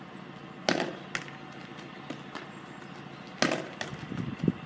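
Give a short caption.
Wooden hurley striking a sliotar (hurling ball) against a wall.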